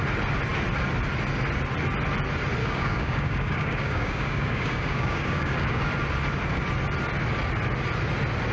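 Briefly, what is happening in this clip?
Loud, steady running of a high-speed open tour boat's engines, with strong wind buffeting the microphone.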